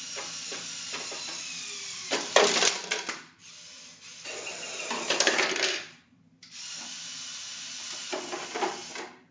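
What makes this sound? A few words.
toy motor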